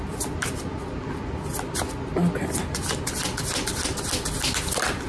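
A deck of oracle cards shuffled by hand, overhand from one hand to the other: soft, quick card clicks and slaps, sparse at first and coming fast and louder in the last two seconds.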